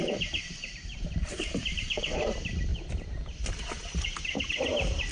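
Rapid high chirps in short bursts of several notes, repeating every second or so, from calling wildlife at the river. A few sharp knocks come in between.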